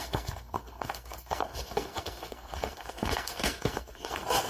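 Cardboard box being handled and opened by hand: irregular scrapes, taps and rustles of the card, growing busier about three seconds in.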